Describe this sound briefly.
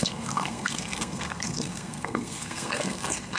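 Close-miked eating: a spoon clinking and scraping in a ceramic bowl, with wet chewing and mouth smacks as rice is eaten, in many irregular sharp clicks.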